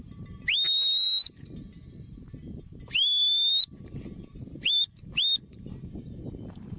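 Loud, high shepherd's whistle commands to working sheepdogs gathering a flock: two long whistles that sweep up and then hold, then two quick short ones, over a low steady rumble.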